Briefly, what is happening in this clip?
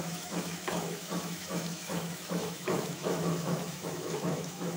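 Spatula stirring sliced onions and ginger-garlic paste frying in oil in a pan: repeated scraping strokes over a soft sizzle as the paste is sautéed until its raw smell is gone.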